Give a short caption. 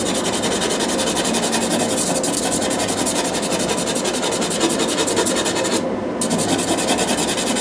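Stabilo CarbOthello chalk-pastel pencil scratching across pastel paper in quick, continuous hatching strokes. It breaks off for a moment a few times when the pencil lifts.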